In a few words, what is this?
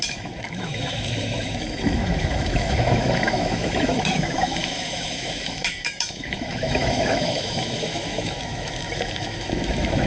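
underwater water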